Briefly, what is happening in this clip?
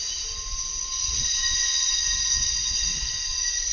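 Streamlined passenger coaches of a train rolling past, their wheels squealing in several steady high-pitched tones over a low rumble of the cars on the rails.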